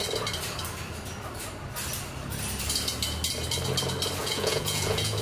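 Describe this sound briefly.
Metal exercise wheel spinning under a running prairie dog: a rapid metallic clatter over a low hum.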